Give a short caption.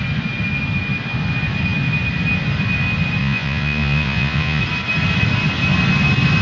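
Jet engines of an easyJet Airbus airliner spooling up for takeoff.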